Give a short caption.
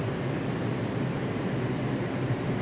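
A New York City Subway 2 train (R142 car) stands in the station with its onboard equipment humming steadily.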